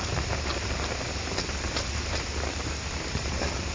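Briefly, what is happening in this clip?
Steady rain falling on leaves and grass, with scattered sharp ticks of drops striking close by and a low steady rumble underneath.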